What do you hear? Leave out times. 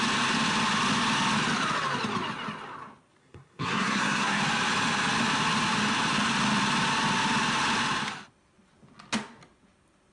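Idealife IL-222 electric food processor's 800 W motor run on pulse, chopping raw beef. It gives four bursts.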